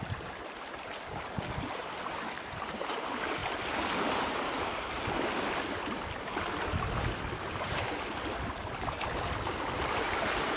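Wind-driven waves on a choppy lake splashing and lapping, with gusts of wind buffeting the microphone as low rumbles near the start, about one and a half seconds in, and again about six and a half to seven and a half seconds in.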